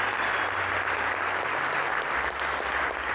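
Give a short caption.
Audience applauding steadily, a dense wash of many hands clapping with individual claps standing out.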